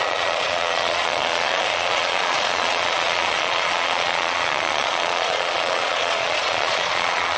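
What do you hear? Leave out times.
Airbus ACH145 (BK117 D-3) helicopter hovering low, its twin turboshafts, five-bladed main rotor and fenestron tail rotor making a steady, loud din.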